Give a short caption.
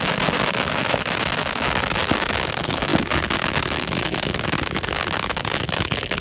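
Warrior Teepee cone firework fountain burning.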